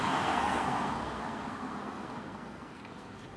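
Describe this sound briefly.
A car passing along the street.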